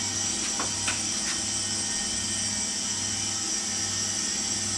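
CO2 flowing from a cylinder through a two-gauge regulator into two linked stainless kegs: a steady high hiss as the kegs are pressurised for purging, with a few light clicks about half a second in.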